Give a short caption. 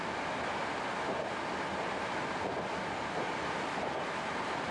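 81-765/766/767 "Moskva" metro train running at speed through a tunnel, heard from inside the car: a steady, even rumble of wheels and running gear with a faint steady whine.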